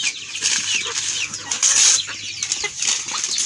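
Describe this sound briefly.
Chickens clucking.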